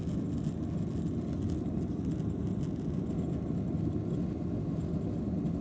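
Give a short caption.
Steady low rumble of a jet airliner's engines and cabin noise heard from inside the cabin while the plane moves along the ground, holding an even level without building up.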